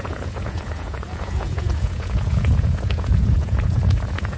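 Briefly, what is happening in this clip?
Climbing perch curry boiling hard in an oily gravy in a kadai, a dense, steady bubbling crackle.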